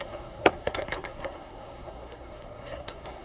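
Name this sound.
sewing machine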